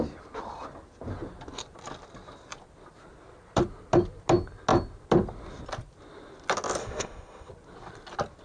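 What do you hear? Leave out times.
A series of sharp knocks and thuds.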